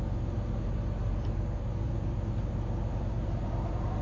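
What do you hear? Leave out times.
Excavator's diesel engine running steadily, a constant low hum heard from the operator's seat.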